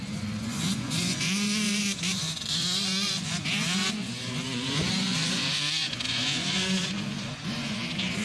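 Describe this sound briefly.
Several racing motorcycles revving hard. The engine pitch climbs and drops again and again as the bikes accelerate and shift, and the notes of different bikes overlap.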